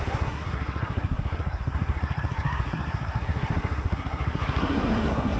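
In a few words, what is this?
motorcycle engine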